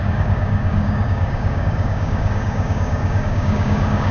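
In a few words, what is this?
truck engine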